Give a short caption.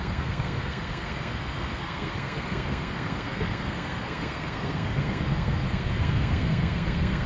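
Steady rush of wind and sea water streaming past a moving car ferry, heard on deck.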